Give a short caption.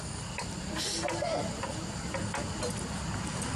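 Scattered light clicks and rattles from a baby macaque climbing on a scooter's wire-mesh front basket.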